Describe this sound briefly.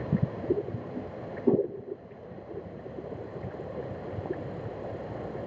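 Heavy rain and strong wind beating on a webcam.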